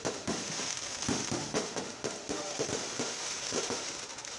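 Fireworks going off: a rapid, irregular series of sharp cracks and bangs, about three a second, over a steady hiss.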